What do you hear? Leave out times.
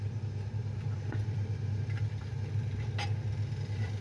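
A steady low mechanical hum runs throughout.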